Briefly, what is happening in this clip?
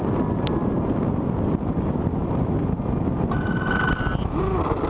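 Wind rushing over the microphone of a camera riding on an RC model airplane in flight, a steady rough rush.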